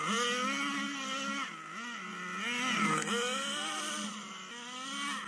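Two-stroke nitro glow engine of a 1:10 HSP RC car running hard, its high, buzzing note dipping and climbing again several times as the throttle is eased and reopened while the car drives.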